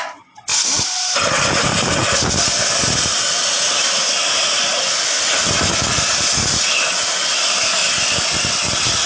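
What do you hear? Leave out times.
CNC plasma cutter torch cutting steel plate.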